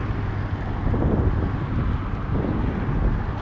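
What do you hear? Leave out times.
Wind buffeting the microphone on an open pier: a steady, unsettled low rumble with no clear events.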